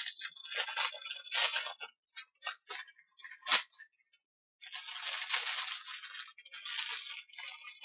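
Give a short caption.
Thin clear plastic bag crinkling and rustling as it is opened and handled: two long stretches of crackling with a few sharp crinkles in the pause between.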